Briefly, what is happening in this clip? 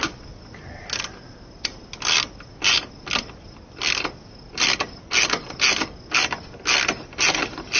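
Socket ratchet clicking as it is swung back and forth to drive a longer bolt into a motorcycle's passenger peg bracket.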